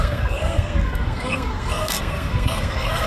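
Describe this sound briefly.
Electric motor and drivetrain of a Tamiya TT02 radio-control car whining, the pitch rising and falling again and again as the throttle is eased on and off through a figure of eight. A low steady rumble lies underneath.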